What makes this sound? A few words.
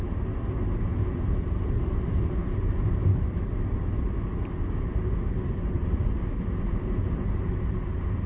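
car interior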